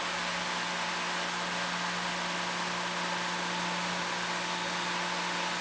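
Tormach CNC mill machining aluminium: the spindle runs steadily with an end mill cutting the plate, under a steady hiss from the air nozzle aimed at the cutter.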